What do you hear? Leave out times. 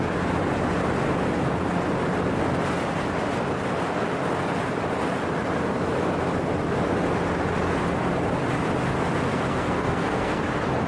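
Motorboat running steadily at speed, its engine humming low under the rush of water along the hull, with wind buffeting the microphone.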